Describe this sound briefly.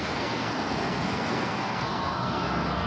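Steady road traffic noise from driving along a busy multi-lane road: tyre and engine rumble of the moving vehicle and the cars around it.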